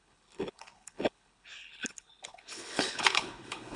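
A few scattered clicks of a computer mouse and keyboard, then, from about halfway through, louder rustling and clicking as someone pushes back and turns in an office chair to get up.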